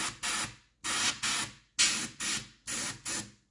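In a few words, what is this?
airbrush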